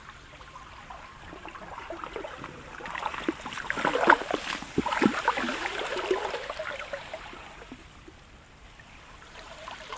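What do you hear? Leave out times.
Sludge and pancake sea ice lapping the shore.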